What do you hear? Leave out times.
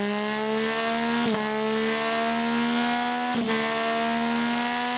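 Triumph Speed Triple 1050's inline three-cylinder engine revving through a Scorpion slip-on exhaust on a dynamometer.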